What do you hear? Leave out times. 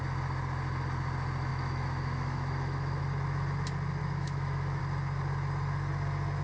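Heavy construction machine's diesel engine running steadily under throttle, with a faint high whine over it.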